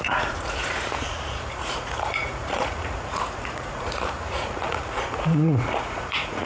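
Close-up mouth sounds of eating crispy fried chicken: small crunches, clicks and chewing as the meat is torn by hand and bitten. About five seconds in comes a short hummed 'mm' from the eater, the loudest sound.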